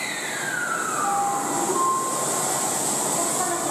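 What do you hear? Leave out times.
Kintetsu 7000 series subway train accelerating away, its GTO-thyristor VVVF inverter whining over the running noise of the motors and wheels.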